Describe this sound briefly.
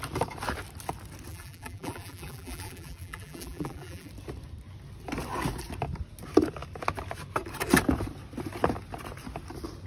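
Irregular clicks and knocks of plastic oil buckets and their lids being handled and pried open with a hand tool.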